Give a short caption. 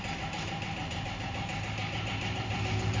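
Machinery running steadily: a low hum with a fast, even ticking over it.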